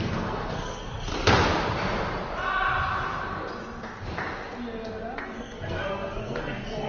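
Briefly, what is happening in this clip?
A squash ball knocking in a squash court, each knock sharp and echoing in the hall.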